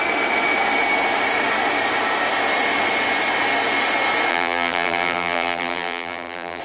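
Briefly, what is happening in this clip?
McDonnell Douglas DC-10 air tanker's jet engines running while taxiing: a steady high whine with several held tones over a deep rumble.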